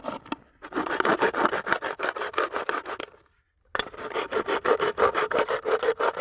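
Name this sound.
knife cutting plastic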